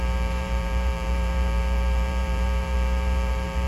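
Steady electrical mains hum with a buzzy series of overtones, unchanging throughout.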